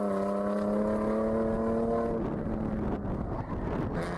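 BMW 5 Series rally car's engine held at steady high revs as it slides wide on the stage. The engine note stops abruptly about halfway through, giving way to rougher, noisier sound.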